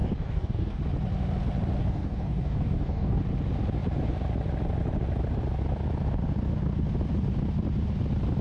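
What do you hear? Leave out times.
Harley-Davidson V-twin motorcycle engine running steadily at riding speed, with wind rushing over the microphone.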